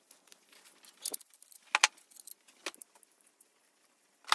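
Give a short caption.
Light metallic clicks and clinks from a hand tap being turned with an adjustable wrench to cut threads in a drilled metal gas cap. The clicks are scattered and irregular, with a few sharper ones.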